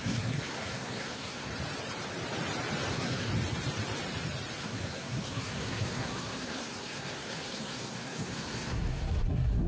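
Heavy cyclone rain pouring steadily. About nine seconds in it gives way to louder, gusting wind rumble buffeting the microphone.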